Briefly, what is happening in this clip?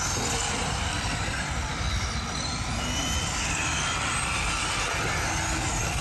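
1/10-scale RC touring cars racing round a cone course, their motors whining and rising and falling in pitch as the cars accelerate, brake and pass by.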